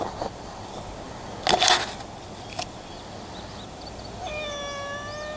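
A domestic cat meowing once near the end, one long call held at a level pitch for about a second. About two seconds in, two sharp clicks, the loudest sounds here.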